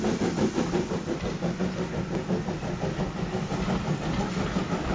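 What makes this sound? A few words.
steam train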